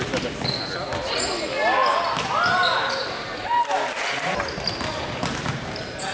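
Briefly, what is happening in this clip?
Basketball game on a hardwood gym court: sneakers squeak repeatedly in short chirps, the ball bounces, and players and the crowd call out.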